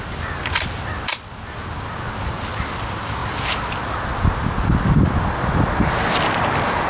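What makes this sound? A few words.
rifle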